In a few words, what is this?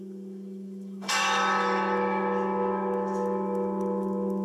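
church bell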